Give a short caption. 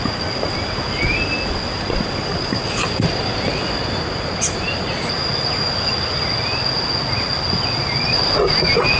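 A steady, high-pitched insect drone, with faint short chirps over it. On top come rustling leaves, footsteps on the leaf-littered path and several sharp knocks and thumps.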